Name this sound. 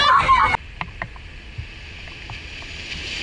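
car splash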